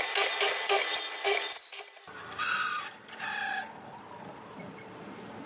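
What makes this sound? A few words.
hand tool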